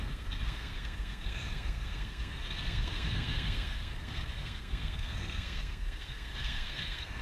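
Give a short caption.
Wind buffeting the microphone over choppy water lapping.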